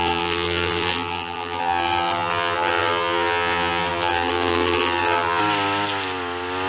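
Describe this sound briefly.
Backpack brush cutter running while cutting grass.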